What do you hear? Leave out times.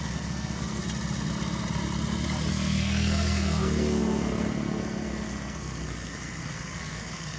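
Mini excavators' diesel engines running steadily at work.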